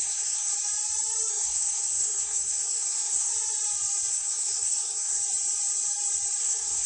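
Small DIY quadcopter's motors and propellers whining steadily as it lifts off and hovers, the pitch wavering a little as it flies. The sound starts and stops abruptly.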